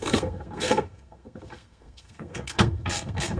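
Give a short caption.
Socket ratchet wrench clicking in runs of quick clicks as bolts are tightened, between single metallic clinks of parts being fitted.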